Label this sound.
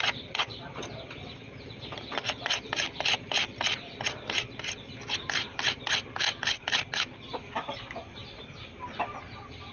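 blade on stone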